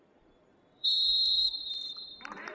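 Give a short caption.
Referee's whistle.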